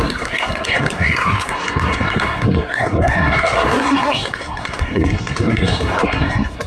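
Many voices of children and adults calling out across a youth soccer field, none of it clear words, with a loud high-pitched shout near the end.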